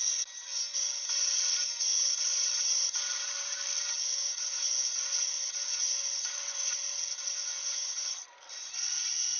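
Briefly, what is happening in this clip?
Harbor Freight mini lathe running with a steady whine while a tool bit turns down a bolt; the owner takes the lathe to be on its last leg.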